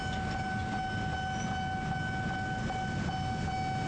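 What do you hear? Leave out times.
Level-crossing warning siren sounding one continuous, unbroken high tone over a steady low rumble.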